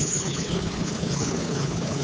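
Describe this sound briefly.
A steady low mechanical hum, with a few short high bird chirps over it.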